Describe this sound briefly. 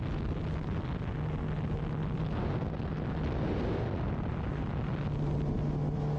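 Kawasaki Ninja ZX-10R's inline-four engine running under way.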